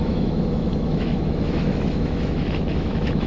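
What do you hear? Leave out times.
Isuzu Erga non-step city bus's diesel engine running steadily, with no rise or fall in pitch, heard from inside the bus.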